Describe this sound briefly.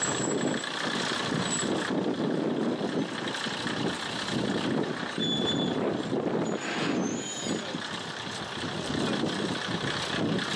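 KiHa 2004 diesel railcar running past on the yard track.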